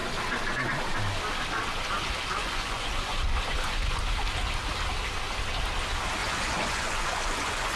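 Steady patter of light rain, with a duck quacking briefly near the start.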